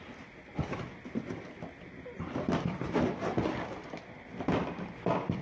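Gloved hands rummaging through a cardboard box: plastic disc cases clacking together and cardboard rustling. The sharper clacks come mostly in the second half.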